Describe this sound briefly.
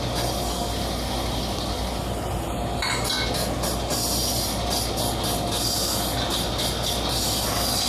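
Pillar drill running while a scooter's brake-drum hub is ground and polished on its table, a steady mechanical grinding din over a constant motor hum.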